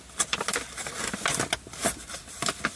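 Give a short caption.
Handling noises in a car's front seat as a person changes her shoes: clothing rustling, scattered sharp clicks and small metallic jingling, coming in clusters with short pauses.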